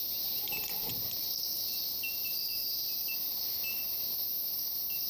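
Steady high drone of insects such as crickets, with scattered faint short chirps and a light click about a second in.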